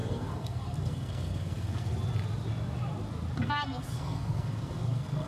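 Steady low rumble of road traffic, with a brief high call of a fraction of a second about three and a half seconds in.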